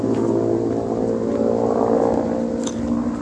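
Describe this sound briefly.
Rosenbauer Fox 4 portable fire pump engine running at a steady speed, with two or three sharp clicks.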